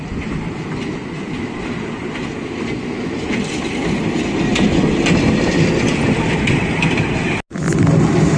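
Children's amusement-park train running on its small-gauge track, wheels clicking over the rail joints. It grows louder as it passes close by. After a brief dropout near the end, the sound is heard from on board and is louder.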